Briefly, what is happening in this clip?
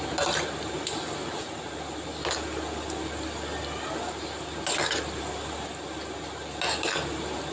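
A metal spoon stirring thick yogurt with chopped vegetables in a terracotta clay bowl.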